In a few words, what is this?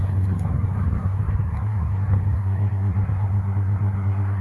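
engine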